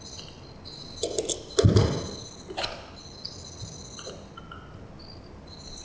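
A few sharp computer mouse clicks, the loudest about one and a half seconds in and another about a second later, over a steady faint high-pitched hiss and whine.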